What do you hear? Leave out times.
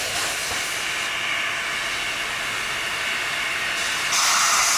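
JS class 2-8-2 steam locomotive hissing steadily as it vents steam.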